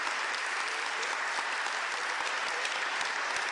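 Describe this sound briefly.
Audience clapping, a dense, steady applause with a voice or two faintly heard in it.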